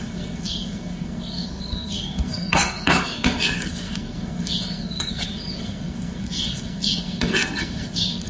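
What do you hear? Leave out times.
Kitchen knife cutting garlic chives on a round wooden chopping block.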